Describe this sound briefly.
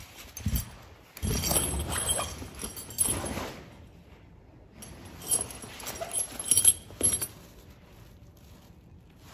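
A fabric bag rustling as it is handled, with the metal zipper sliders and pulls clinking, in four bursts with quiet pauses between.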